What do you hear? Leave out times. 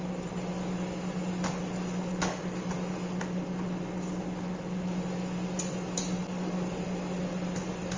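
A steady low hum with hands pressing pastry dough into a round aluminium cake pan, and a few light, sharp knocks against the pan's metal.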